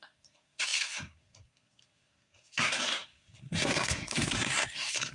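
Plastic packaging crinkling and rustling as groceries in a cardboard box are handled, in a few short bursts, the longest near the end.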